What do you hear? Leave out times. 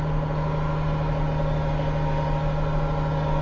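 Case IH 8940 tractor's diesel engine running steadily under load, heard from inside the cab as it pulls a loaded grain cart.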